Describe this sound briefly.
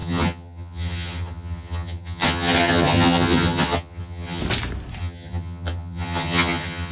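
A large cardboard box being opened by hand: packing tape pulled off and cardboard flaps folded back, with scattered knocks and rustling of cardboard.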